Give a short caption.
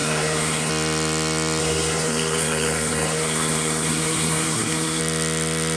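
Mitsubishi TL261 26cc two-stroke brush cutter engine revved up and held at high speed.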